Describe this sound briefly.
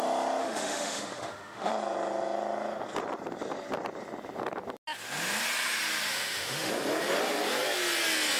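Ford Mustang V8 engines. First one accelerates hard, its pitch climbing and dropping back at each gear change; after a cut, one is revved in several quick blips, each rising and falling.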